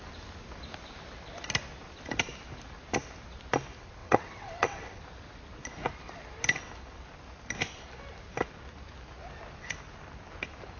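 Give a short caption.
Axe blows on a thin wooden pole held upright.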